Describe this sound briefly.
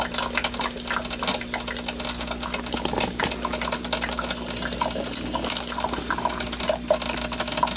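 GE / Black & Decker Spacemaker 10-cup drip coffee maker brewing: rapid, irregular clicking and sputtering pops over a steady hum.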